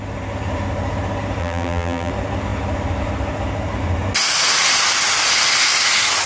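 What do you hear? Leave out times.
A soda blaster firing a burst of compressed air and bicarb soda.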